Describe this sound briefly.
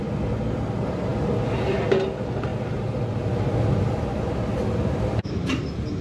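Steel mug and long ladle clinking and scraping against large aluminium cooking pots while liquid is scooped from the pot, with a few sharp metal knocks over a steady background rumble.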